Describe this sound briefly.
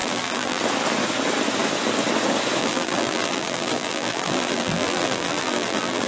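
Heavy rain falling steadily, an even hiss of downpour, with a couple of faint low thuds.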